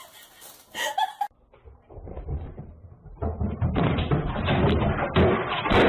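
A flat-screen TV knocked over by a cat, banging and clattering as it topples onto its stand, heard through a security camera's microphone. The crash is loudest about five and a half seconds in.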